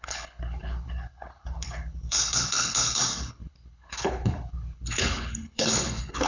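A few short scraping and clattering sounds of a metal spoon at an aluminium pot holding a milky canjica mixture, over a steady low hum.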